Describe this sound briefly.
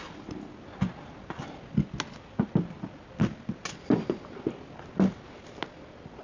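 Irregular light clicks and knocks of hands handling a disassembled plastic two-pin plug and its wires on a tabletop.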